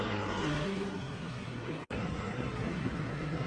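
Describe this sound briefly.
Street traffic noise from cars running past.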